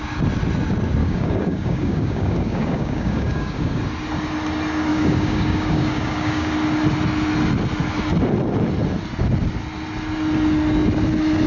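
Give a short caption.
John Deere 9560R tractor's diesel engine running steadily under load while it pulls Miskin DW25 dump wagons.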